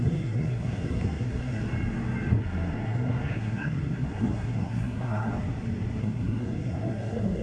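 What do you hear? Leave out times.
Passenger train carriage in motion, heard from inside: a steady low rumble of wheels on the rails, with a few sharp clicks and knocks from the track along the way.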